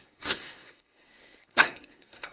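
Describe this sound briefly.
Rusty steel parts being handled and shifted on a concrete floor.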